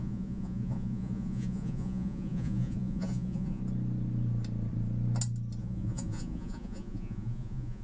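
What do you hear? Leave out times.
Small metal clicks and ticks of screws and hardware being handled and threaded by hand into a shifter box cover.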